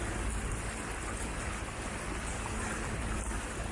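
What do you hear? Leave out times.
Small sailing boat's engine running steadily under way: an even low drone.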